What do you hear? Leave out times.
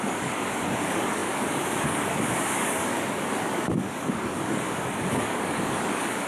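Steady rushing wind and sea surf, with wind buffeting the microphone.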